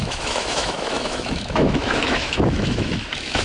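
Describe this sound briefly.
Mountain bike riding down a dirt trail, heard from the bike: wind buffeting the microphone over the rumble of tyres on packed dirt, with short clattering knocks from the bike over bumps.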